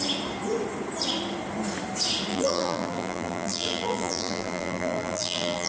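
Birds chirping, with many short, high calls that slide down in pitch and come in quick clusters, over a faint steady whine in the background.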